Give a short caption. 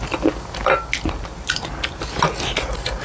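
Close-miked eating sounds: chewing and mouth smacks with many small, sharp clicks, as rice and spicy chicken feet are eaten.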